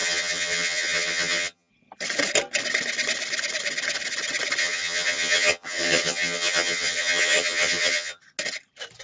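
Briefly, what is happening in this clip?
Surform rasp filing the edge of a 1 mm aluminium sheet in quick repeated strokes, a continuous rasping hiss, to bring the edge square.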